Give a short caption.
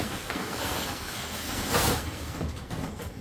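A hard-shell rooftop tent being opened out by hand: several knocks and clunks from the shell and frame, with tent fabric rustling between them.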